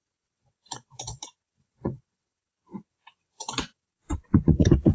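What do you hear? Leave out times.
Computer mouse clicking in scattered single clicks.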